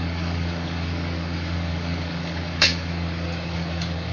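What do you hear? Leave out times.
Steady low hum of an induction cooktop's cooling fan.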